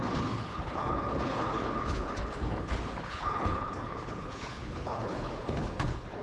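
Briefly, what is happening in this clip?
Bowling alley din: bowling balls rolling down the lanes in a continuous low rumble, with pins crashing and knocking several times.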